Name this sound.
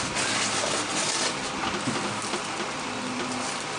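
bird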